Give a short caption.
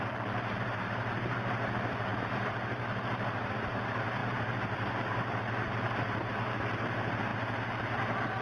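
Steady drone of a motorboat's engine running underway, with the rush of churning water from its wake.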